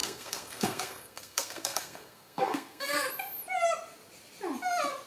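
Baby macaques giving short, high-pitched calls that bend in pitch, one sweeping very high, as they beg for milk; a few light taps are heard first.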